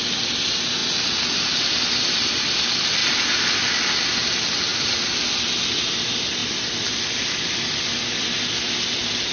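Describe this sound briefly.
T-bone steak sizzling steadily in a ridged grill pan.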